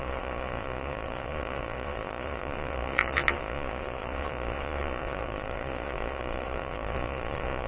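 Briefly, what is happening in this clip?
Steady low hum with a few faint steady tones, broken by four isolated sharp clicks, the last a quick double, as a fishing rod and line are handled.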